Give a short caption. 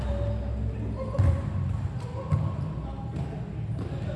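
Futsal ball being kicked and bouncing on a court inside a large covered hall: scattered sharp thuds that ring on in the hall.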